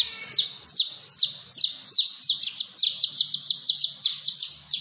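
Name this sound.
bird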